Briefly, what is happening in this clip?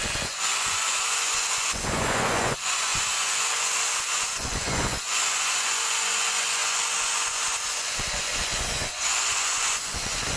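Handheld angle grinder running with its disc against a steel exhaust pipe.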